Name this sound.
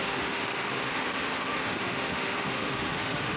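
motor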